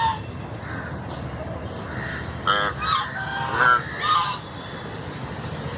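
Domestic geese honking: one short call right at the start, then a quick run of four honks between about three and four and a half seconds in.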